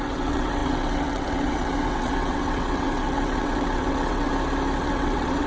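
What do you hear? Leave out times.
Ford 7.8-litre six-cylinder diesel engine of a crane truck idling steadily.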